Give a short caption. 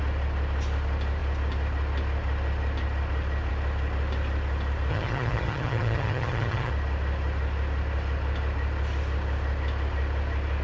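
Caterpillar C15 diesel of a 2006 Peterbilt 379 semi truck idling steadily with a low drone while the rig creeps backward, heard from outside the cab beside the exhaust stack.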